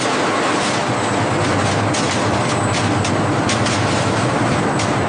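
Textile mill machinery running: a steady mechanical rattle with irregular sharp clicks, cutting in suddenly at the start.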